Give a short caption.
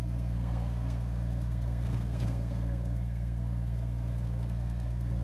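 1982 Ford F-150 engine and drivetrain droning steadily inside the cab while driving along a snow-covered road.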